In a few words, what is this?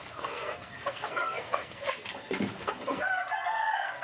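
chicken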